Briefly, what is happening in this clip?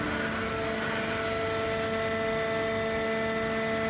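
Fully automatic horizontal hydraulic paper baler with its feed conveyor running.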